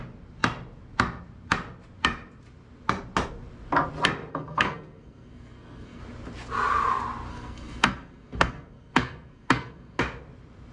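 Hammer blows on wooden framing lumber at the top of a door opening, steady strokes about two a second, driving the framing together. The strokes stop for about three seconds near the middle, then start again.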